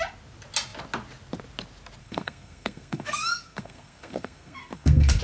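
A wooden interior door being handled: scattered latch and handle clicks, a short creak of the hinge about three seconds in, then a dull thud as the door shuts about four and a half seconds in, the loudest sound.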